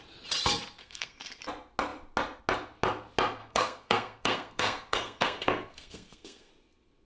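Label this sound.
mallet and chisel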